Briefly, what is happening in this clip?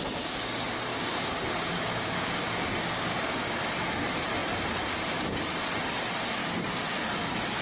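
Automatic car wash heard from inside the car's cabin: foam and water splashing onto the windshield and body over a low rumble.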